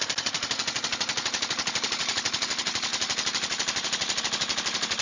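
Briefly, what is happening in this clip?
Single-cylinder 23 hp Peter diesel engine running steadily under load as it belt-drives a tubewell water pump, its exhaust firing in rapid, even beats.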